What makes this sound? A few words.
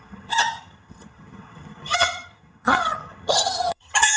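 toy horn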